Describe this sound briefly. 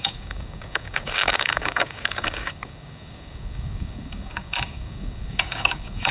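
Reloading a big-bore PCP air rifle: a few sharp metallic clicks and rattles from its action, with a soft rustle of a plastic bag of slugs in between.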